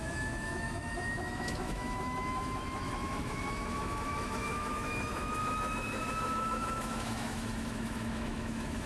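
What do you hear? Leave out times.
Electric motor of a ZEV T3-1 trike whining inside the cabin.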